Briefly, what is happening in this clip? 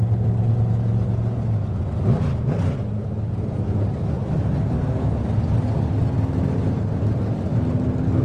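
Engines of several dirt-track race trucks running together at steady, fairly low revs as the pack rolls around the track.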